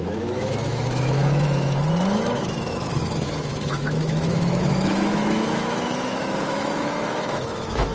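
A 1964 Buick Skylark's engine revving up and down several times as the car sits stuck in mud with its rear wheel spinning. With a regular, open differential, one tire spins and the other does nothing. A short knock comes near the end.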